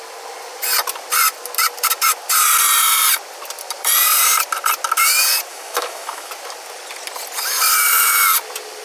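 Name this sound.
cordless drill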